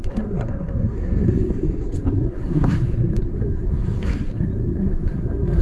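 Bow-mounted electric trolling motor running: a steady hum that starts about one and a half seconds in and stops just before the end, over a low rumble of water and wind, with a few light clicks.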